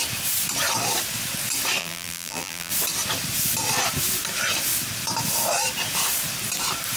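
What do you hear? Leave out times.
Chopped onion, garlic and dried red chilli sizzling in hot oil in an aluminium kadai, with a steel spatula scraping and clicking against the pan as it stirs, many quick strokes.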